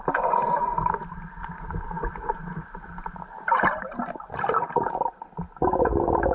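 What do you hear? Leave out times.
Underwater ambience: irregular muffled gurgling and bubbling.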